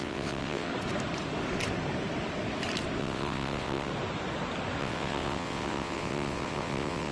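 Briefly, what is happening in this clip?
Steady rushing of a fast-flowing river current.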